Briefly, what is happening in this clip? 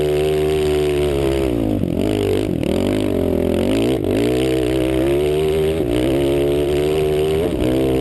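Off-road vehicle's engine heard from the rider's helmet, pulling through sand with its pitch rising and falling as the throttle changes.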